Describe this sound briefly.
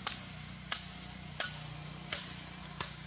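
Steady high-pitched insect drone.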